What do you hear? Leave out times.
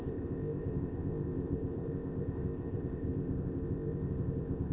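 Airliner engine and air noise heard inside the passenger cabin: a loud, steady low rumble with a faint steady whine above it.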